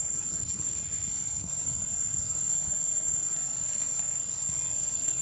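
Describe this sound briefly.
Steady, high-pitched insect chorus holding one unbroken tone, over a low, unsteady rumble.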